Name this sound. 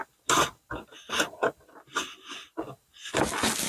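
wrench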